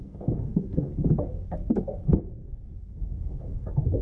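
A quick run of sharp knocks and clatters, then softer, lower knocks in the second half: handling noise aboard a small fishing boat.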